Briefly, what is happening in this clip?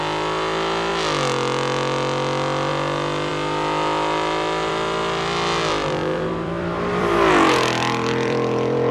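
Ford F-150's 5.0L Coyote V8 heard through its exhaust.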